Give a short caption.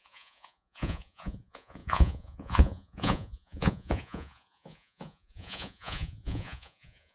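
Clear slime mixed with black eyeshadow being squeezed, pressed and stretched by hand, giving a run of sticky clicks and pops. It comes in three louder stretches with softer handling noise in between.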